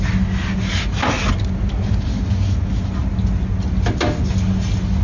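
Books being handled on a metal library shelf: two brief scrapes or rubs, about a second in and again about four seconds in, over a steady low hum of room tone.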